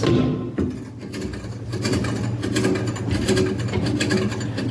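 Vintage coin-operated weighing scale's mechanism working: a knock just after the start, then rapid ratchet-like clicking and gear noise from about two seconds in.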